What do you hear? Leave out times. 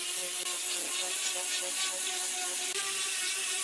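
An angle grinder with a sanding disc runs steadily while sanding wooden slats.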